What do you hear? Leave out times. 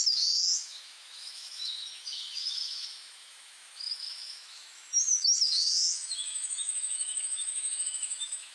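Birds singing.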